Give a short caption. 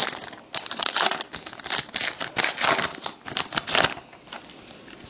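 A 2012 Topps Finest Football card pack's wrapper being torn open and crinkled by hand.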